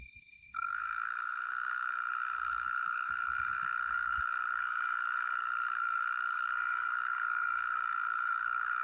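Oriental mole cricket singing from its burrow in the ground: one steady, monotonous purring trill that starts about half a second in and cuts off suddenly near the end.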